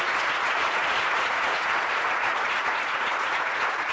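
Audience applauding steadily, a dense mass of handclaps, fading out near the end.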